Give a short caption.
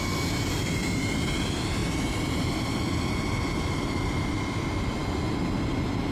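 ProtoFPV P3C cinewhoop drone's motors and propellers whining in flight, the higher tones gliding up and down as the throttle changes, over a steady low rumble.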